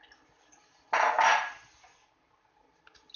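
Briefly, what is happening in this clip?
Scattered clinks, knocks and scrapes of a metal ladle and glass bowl against a plastic sieve and pot, with dripping liquid, as grated coconut is pressed through the sieve to strain out coconut milk.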